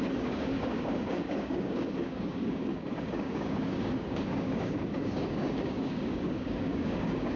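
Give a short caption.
Freight cars (flatcars, a gondola, boxcars and tank cars) rolling past close by: a steady rumble of steel wheels on the rails, with repeated clicks as the wheels pass over the track.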